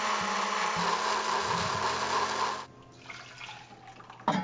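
Countertop blender running steadily as it purées a hot orange-juice, wine and saffron sauce, cutting off abruptly almost three seconds in. The sauce is then poured from the glass jar into a metal saucepan, with a short knock near the end.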